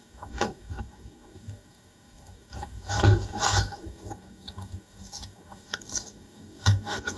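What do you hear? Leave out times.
Screwdriver working the terminal screws of a magnetic contactor while wires are handled.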